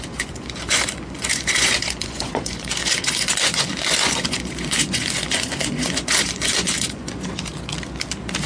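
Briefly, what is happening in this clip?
Plastic wrappers of 2023 Optic football trading-card packs being torn open and crinkled by hand: a run of sharp rips and crackles with short lulls between.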